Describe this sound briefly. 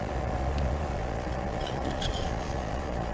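A metal tie wrap gun clicks a few sharp times as it tensions a metal tie around fabric exhaust wrap, over a steady hum.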